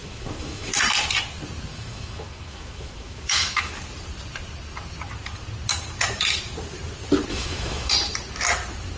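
Light metallic clinks and taps at irregular moments, a few in quick succession, from bolts and hand tools knocking against the aluminium lower intake manifold of a Jeep 3.8L V6 as its bolts are hand-tightened.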